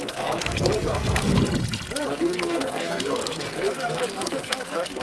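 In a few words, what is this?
water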